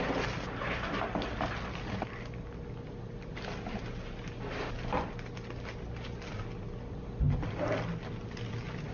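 Disposable plastic gloves rustling and crinkling as madeleines are lifted out of a metal madeleine pan and set on a wire cooling rack, with scattered light clicks and knocks against the pan and rack. A dull thump comes about three-quarters of the way through.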